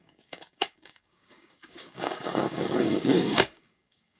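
Tear strip being ripped along a cardboard mailer: a few light handling clicks, then a rough tearing sound about two seconds in that lasts under two seconds and stops abruptly.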